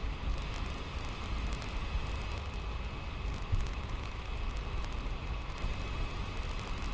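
Steady background hiss with a low rumble and a thin, steady high whine, with faint ticks scattered through.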